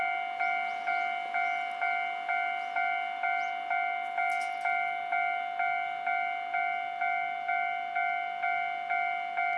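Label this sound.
level crossing bell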